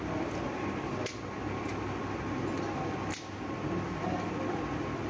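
Large spinning fishing reel cranked by hand, its rotor whirring steadily over a steady room hum. Two sharp clicks come about a second and about three seconds in.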